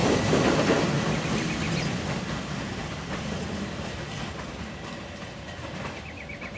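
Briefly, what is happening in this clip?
Passenger train coaches passing close by.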